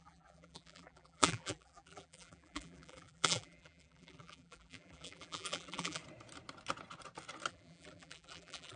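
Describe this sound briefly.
Small cardboard box being opened by hand: flaps and tabs flexing, scraping and rustling.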